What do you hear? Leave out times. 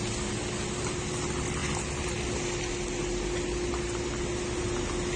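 Road traffic: cars driving slowly past with their engines running, over a steady hum.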